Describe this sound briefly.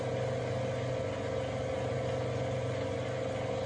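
Small metal lathe running at steady speed, its motor and gearing humming evenly.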